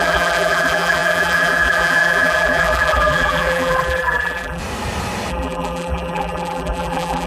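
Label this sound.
electric locomotive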